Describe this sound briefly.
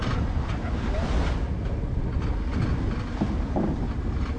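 Steady low rumble of a fishing boat's machinery as a gillnet is hauled aboard over the side by an electric net hauler, with irregular clicks and knocks from the net gear.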